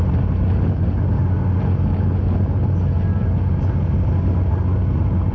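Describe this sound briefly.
Motorcycle engine running at a steady speed while riding, a constant low hum, with wind and road noise.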